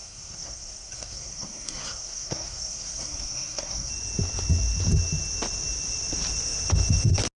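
A steady, high-pitched chorus of insects, with footsteps on dirt and some low thumps that grow louder and come most strongly near the end. Then the sound cuts off suddenly.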